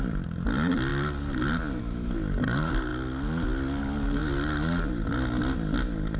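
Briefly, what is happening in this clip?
Race ATV engine revving hard, the pitch rising and falling with each throttle blip through the turns and ruts. The chassis clatters and knocks over the bumps.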